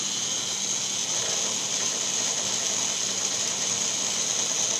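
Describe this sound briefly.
A small battery-powered toy spider's motor and gears whirring steadily as it crawls, with a high-pitched whine over a faint low hum.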